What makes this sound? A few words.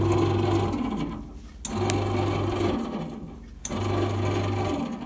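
bread machine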